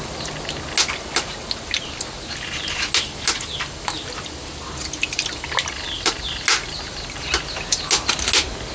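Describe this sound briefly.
Outdoor ambience: small birds chirping briefly now and then, with irregular sharp clicks and taps scattered throughout over a low steady hum.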